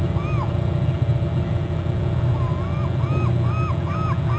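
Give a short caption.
Bald eagle chattering.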